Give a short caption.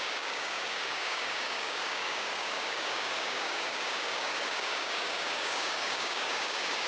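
A steady, even hiss with a faint, thin high whine above it. No bird call or wingbeat stands out.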